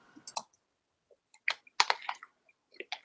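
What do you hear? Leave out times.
Scattered faint clicks and taps, typical of a computer mouse and keyboard in use, with a few faint voice fragments in between.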